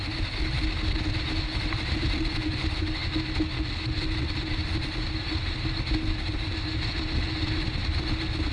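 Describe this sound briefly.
Open tour motorboat's engines running steadily at speed, with the rush of water past the hull.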